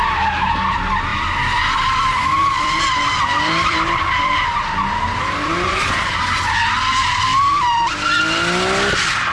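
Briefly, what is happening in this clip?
A BMW drifting: its tyres squeal in a long, wavering screech while the engine revs up again and again underneath.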